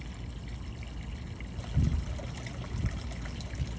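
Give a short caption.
Cooling water from boats' marine air-conditioning discharge outlets pouring from the hull and splashing into the water below, in a run of short clips.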